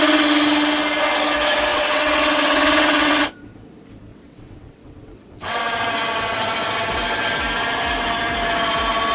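Electric winch motor running to move a bed platform on steel cables: a steady whine for about three and a half seconds, a stop of about two seconds, then a second, slightly quieter run.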